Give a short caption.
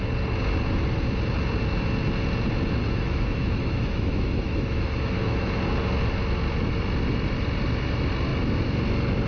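2017 Indian Scout's V-twin engine running steadily while cruising, with wind rushing over the microphone; the engine's pitch drifts only slightly.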